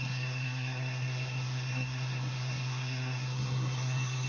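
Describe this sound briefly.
35-watt diode laser engraver running a light, low-power scoring pass: a loud, steady hum of its fans and air.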